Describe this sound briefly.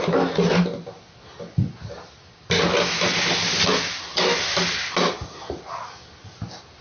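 Hands opening a cardboard shoebox and handling a pair of knit sneakers: scattered taps, scrapes and soft thuds of cardboard and shoe.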